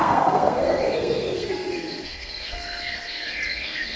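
A descending whoosh of swept noise, falling steadily in pitch and fading out about two seconds in, over a soft bed of small bird chirps that carries on to the end.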